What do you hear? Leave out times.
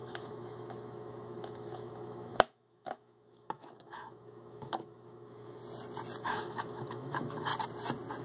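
Steady electrical hum of an aquarium filter running.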